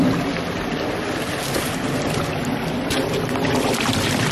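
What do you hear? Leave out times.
A shallow stream running over rocks, with a steady rush of water.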